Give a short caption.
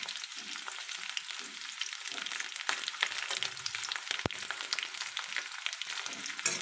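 Chopped green capsicum sizzling and crackling in hot oil in a metal kadai, being lightly roasted, with a slotted spatula stirring the pieces now and then.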